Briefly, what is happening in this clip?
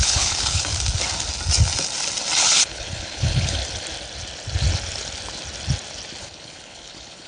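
Chili paneer sizzling in a hot pan just after a little water is added.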